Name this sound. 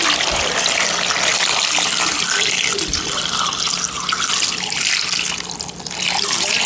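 faucet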